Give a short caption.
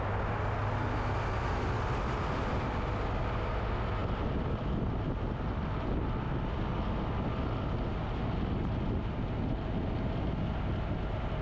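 Riding noise from a motorcycle on the move.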